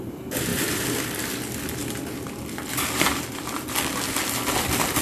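Plastic bubble wrap crinkling and rustling as it is handled and unwrapped, with a few louder crackles along the way. It cuts off suddenly near the end.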